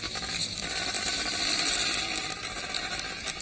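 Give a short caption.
Magnificent frigatebird colony: a continuous dense rattling and drumming from displaying males with inflated throat pouches.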